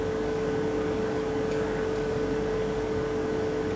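A steady electrical hum: one constant mid-pitched tone with a fainter lower one over a low hiss, with only a couple of very faint ticks.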